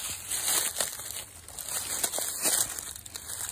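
Dry leaf litter rustling and crackling as it is handled and stepped through, with scattered sharp crackles.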